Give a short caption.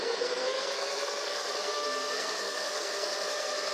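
Bosch PSB 500 RE electric drill, clamped in a homemade jig, spinning a sanding drum while a plane iron is ground against it to sharpen it. The motor whine spins up and runs steady under a grinding hiss.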